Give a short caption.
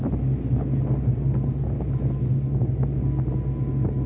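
RIB speedboat engine running with a steady low drone, wind buffeting the microphone. A flurry of sharp knocks.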